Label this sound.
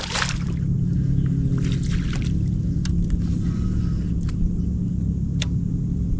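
trolling motor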